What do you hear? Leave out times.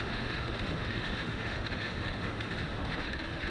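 Huanglong 600 motorcycle's inline-four engine running steadily on the move, with steady wind and road noise.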